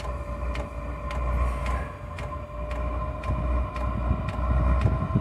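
Diesel air heater starting up: its fan runs with a steady whine while the fuel dosing pump clicks about twice a second, and a low rumble comes and goes as the burner attempts to fire up.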